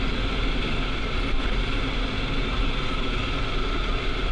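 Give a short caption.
Tractor engine running steadily under way, heard from inside the cab, with a constant mechanical rattle.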